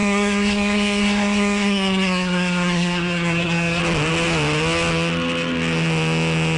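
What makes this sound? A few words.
boat motor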